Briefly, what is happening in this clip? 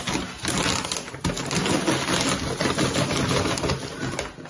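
Plastic bag of loose terrarium substrate crinkling and rustling as it is opened and tipped, with the substrate spilling out into a wooden enclosure.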